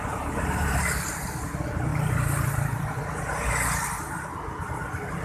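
Road traffic noise heard from a moving motorbike: a steady engine and road rumble that swells a few times.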